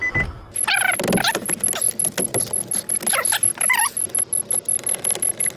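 Plastic dash trim panel of a Nissan Frontier being pushed and clipped back into place: rattling, clicking and squeaking plastic. The truck's door-open chime beeps at first, then a very high pulsing tone comes in about a second in.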